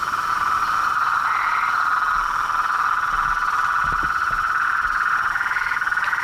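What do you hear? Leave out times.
Many frogs calling together in a dense, steady pond chorus.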